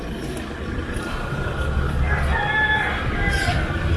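A rooster crowing once, one drawn-out call of about a second and a half starting a little past halfway, over a low rumble of wind on the microphone.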